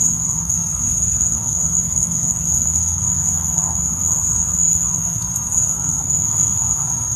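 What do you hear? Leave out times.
Crickets trilling in one unbroken, high-pitched drone over a low, steady background rumble.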